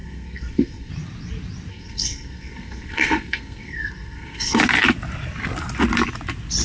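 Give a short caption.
Scattered knocks and rustles.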